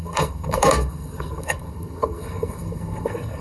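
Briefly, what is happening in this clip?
Small screwdriver backing out the pickup selector switch's mounting screws on a Stratocaster pickguard: scattered light metal clicks and ticks.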